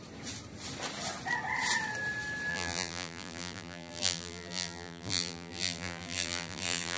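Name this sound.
rooster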